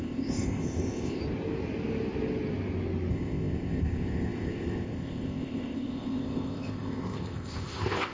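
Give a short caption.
2012 Peterbilt 320 natural-gas garbage truck with an Amrep automated side loader. The engine revs up and down to drive the hydraulic arm, the arm grips a cart, lifts and dumps it with a run of sharp clanks and bangs.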